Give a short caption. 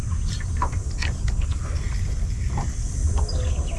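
Water lapping against the hull of a small fishing boat under a steady low rumble, with scattered small knocks and slaps.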